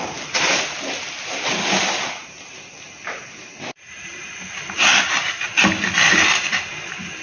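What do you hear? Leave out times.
Metal ladle stirring in a small steel saucepan of sweet potato cubes cooking in water on a gas burner, with many short clinks and scrapes of metal on metal.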